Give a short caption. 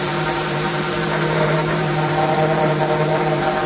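Random orbital sander running steadily with an 80-grit disc, its pad sanding the paint off a V-carved MDF panel.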